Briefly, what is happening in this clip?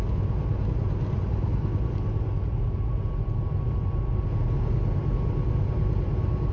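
Cab interior of a 2022 Kenworth T680 semi truck cruising at about 64 mph with the engine near 1,100 rpm: a steady deep drone of engine and road noise with a thin steady whine above it.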